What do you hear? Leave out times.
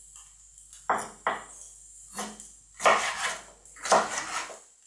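Chef's knife dicing a red bell pepper on a wooden cutting board: irregular bursts of quick knocks with short pauses between.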